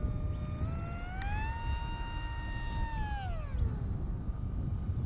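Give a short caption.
Radio-controlled model airplane's motor running with a high whine that shifts in pitch with the throttle.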